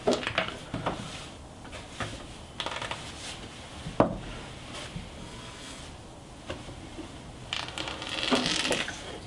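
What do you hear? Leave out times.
Spray-foam gun sealing gaps in wall framing: scattered clicks and knocks of the gun and handling, with stretches of hiss as foam is dispensed.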